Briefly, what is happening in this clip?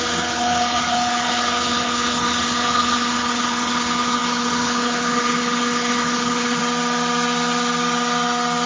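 Router spindle of a homemade CNC machine running steadily at high speed with a whine, its bit engraving lettering into an aluminium plate.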